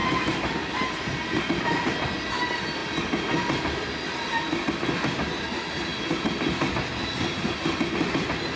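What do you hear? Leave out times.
Freight train's tank cars rolling past at close range: a steady loud rumble with wheels clattering over the rail joints.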